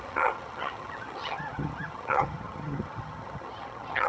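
A Shetland sheepdog barks three short, sharp times, about two seconds apart, while running an agility course, with a few low thuds in between.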